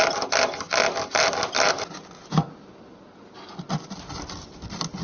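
A short blade held in locking pliers sawing through the model aircraft's fuselage skin along a marked outline to cut out a hatch, in quick back-and-forth scraping strokes about two to three a second. The strokes stop for about a second midway, then fainter scraping follows.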